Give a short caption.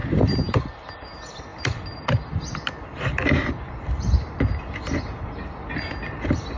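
Small flathead screwdriver prying and scraping at the plastic rear clip of a Dyson V8 cyclone assembly, with scattered sharp plastic clicks and knocks.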